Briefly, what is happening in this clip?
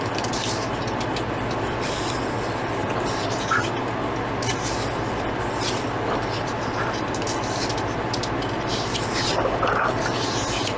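Paper magazine pages being turned and smoothed flat by hand: several short paper rustles and a few light taps over a faint steady hiss.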